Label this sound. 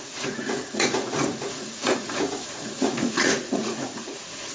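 pot stirring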